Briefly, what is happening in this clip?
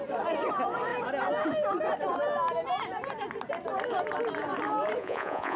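Many children's voices talking and calling out at once, overlapping into a loud chatter.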